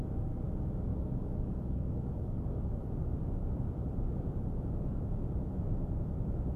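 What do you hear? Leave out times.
Inside the cab of a Mercedes Actros 1848 truck at motorway cruise: its straight-six diesel drones steadily under tyre and road noise.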